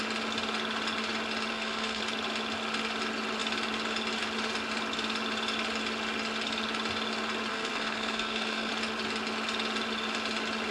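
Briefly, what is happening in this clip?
Film projector running: a steady mechanical hum and clatter that does not change.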